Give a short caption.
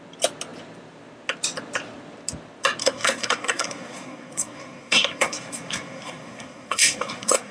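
Irregular small clicks and taps of a precision Phillips screwdriver turning out the little screws on an iBook G4's plastic bottom case, with a few louder knocks among them.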